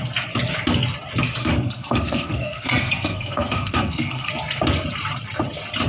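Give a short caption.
A spatula stirring wet tamarind paste with ground spices in a non-stick pan.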